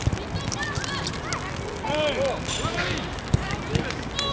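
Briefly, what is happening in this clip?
Children's voices shouting and calling across a football pitch in short scattered cries, with a few sharp thuds of the ball being kicked.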